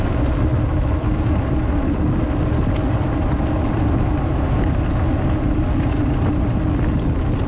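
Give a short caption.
Wind buffeting the microphone of a camera carried on a moving mountain bike: a steady, loud rumble.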